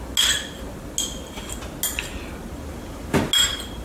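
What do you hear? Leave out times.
Metal utensil clinking and scraping against a small ceramic ramekin and a stainless-steel mixing bowl as butter is scraped out into the bowl: a scatter of sharp, light clinks.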